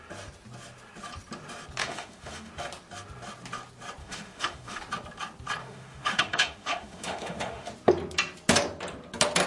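The metal fitting of a yellow corrugated flexible gas connector is spun off a furnace gas-valve connection by hand, clicking and rattling because it was loose. In the second half the clicks come thicker and louder as the metal line clatters against the cabinet while it is pulled out.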